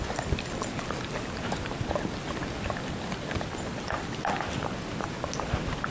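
A dog licking and smacking at peanut butter on a metal spoon: faint wet mouth sounds and scattered small clicks, with two sharper clicks about four seconds in.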